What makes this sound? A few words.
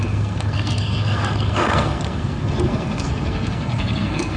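ambient noise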